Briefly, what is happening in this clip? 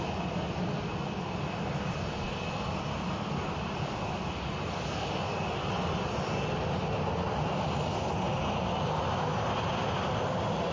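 Jet airliner engines.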